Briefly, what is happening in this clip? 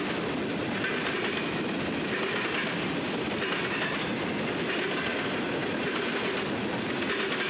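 Freight train of covered hopper cars rolling past close by: a steady, loud rumble of steel wheels on rail, with a repeating clickety-clack as the wheels pass over rail joints.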